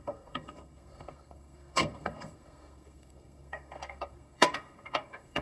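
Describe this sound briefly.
Light metal clicks and knocks from the steel spare-tire mount bracket sliding in and out along the carrier arm on its still-loose carriage bolts.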